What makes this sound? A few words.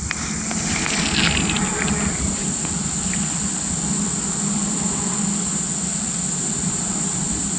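insects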